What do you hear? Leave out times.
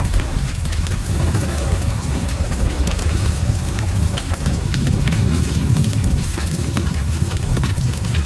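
Heavy rain falling steadily over a burning car, with a deep low rumble of the fire beneath the rain's hiss and frequent small crackles and pops.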